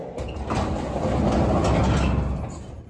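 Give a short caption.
Sectional overhead garage door rolling up on its tracks.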